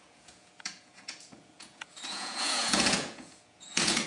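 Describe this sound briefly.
Cordless drill boring a pilot hole for a screw in a wooden board.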